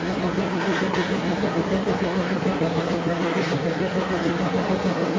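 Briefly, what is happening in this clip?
A machine running steadily with a loud low hum and a fast, even throb.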